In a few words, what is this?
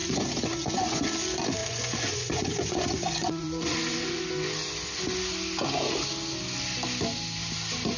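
frying food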